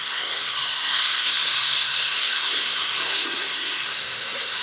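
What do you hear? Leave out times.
Pen-style tattoo machine buzzing steadily as its needle works ink into skin.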